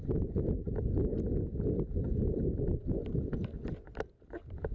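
Running footsteps on concrete and rubble, a quick uneven series of knocks over a dense low rumble of handling and wind on the body-worn microphone.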